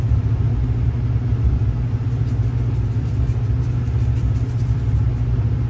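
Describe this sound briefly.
Steady low background hum, even and unchanging throughout, with no clear event standing out above it.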